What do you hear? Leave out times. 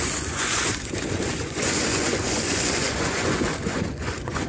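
Skis scraping and crunching over snow in uneven swishes.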